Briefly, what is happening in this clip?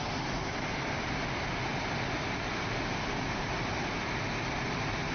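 River Clyde waterfall in spate after heavy rain, a steady, even rush of heavy white water.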